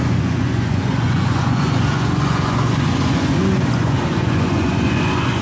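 Steady low mechanical rumble, like a distant engine, under a faint even hiss.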